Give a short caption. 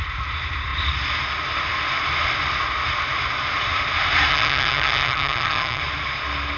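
Motorcycle on the move: wind rushing over the camera's microphone, with a low rumble of the engine and road underneath, steady throughout.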